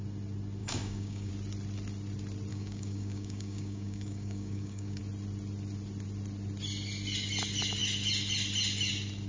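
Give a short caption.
A spatula clicks, taps and scrapes irregularly against a nonstick frying pan as a pancake is loosened and flipped, over a steady low hum.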